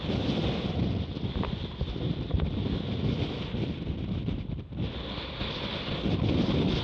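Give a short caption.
Wind buffeting the microphone and water rushing and splashing against a Laser Radial sailing dinghy's hull as it sails hard through choppy water.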